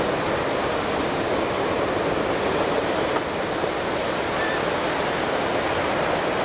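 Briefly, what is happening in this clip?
Steady wash of surf breaking on a sandy beach, mixed with wind, an even noise with no single waves standing out.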